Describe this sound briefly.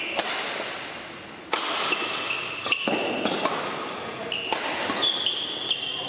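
A badminton rally.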